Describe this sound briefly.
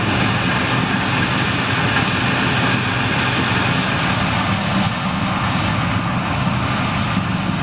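John Deere 9560STS combine harvesting corn with a tractor and grain cart running alongside: a steady, even machinery drone with a constant engine hum.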